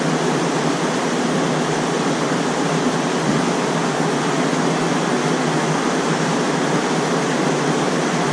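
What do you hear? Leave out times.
Steady rushing noise with a low hum from a large aquarium's aeration equipment, air bubbling up through the tank.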